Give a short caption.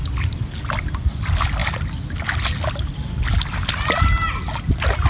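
Hands splashing and sloshing in shallow muddy water while feeling for fish, many small splashes and clicks over a steady low rumble.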